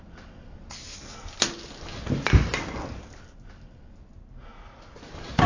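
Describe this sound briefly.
Kitchen clatter: dishes and pots knocking and clinking.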